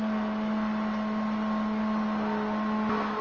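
Electric stick blender whipping coconut cream into whipped cream, its motor running with a steady hum. Near the end the pitch rises briefly, then falls away as it is switched off and spins down.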